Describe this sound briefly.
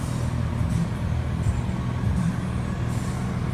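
A steady low mechanical hum with a pitched drone, holding even throughout.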